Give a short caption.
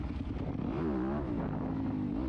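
Yamaha YZ250F motocross bike's four-stroke single-cylinder engine running hard, its pitch rising and falling again and again as the rider accelerates and backs off.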